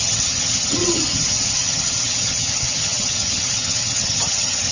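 Puris deep-frying in hot oil in a kadhai: a steady sizzle, with one light click about four seconds in.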